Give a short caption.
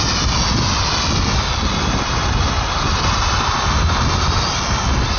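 Toy quadcopter drone flying.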